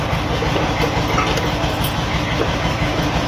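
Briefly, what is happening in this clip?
A steady mechanical running noise with a fast, even rattle, like an engine or machine running.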